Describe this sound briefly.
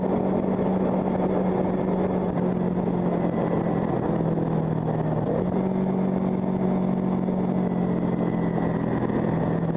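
Kawasaki Ninja 300 parallel-twin engine running at a steady cruise, heard from an onboard camera over a steady wind rush.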